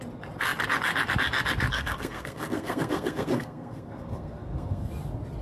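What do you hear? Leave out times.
Hand saw cutting lengthwise through an IKEA LACK shelf's thin board skin and cardboard honeycomb core, in several spells of quick rasping strokes.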